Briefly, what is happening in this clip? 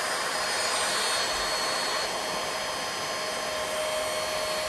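MooSoo K17U cordless stick vacuum with a brushless motor running: a steady motor whine over rushing air, with a few low bumps.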